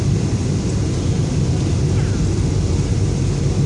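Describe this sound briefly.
Steady low rumble of airliner cabin noise, engines and airflow, as the plane descends to land, with a faint steady tone above the rumble.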